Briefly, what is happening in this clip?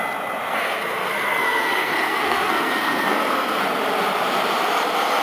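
Boeing 737-300 airliner's CFM56 turbofans flying low overhead on final approach.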